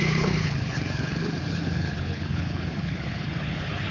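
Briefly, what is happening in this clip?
Steady engine noise of a passing motor vehicle over a constant hiss.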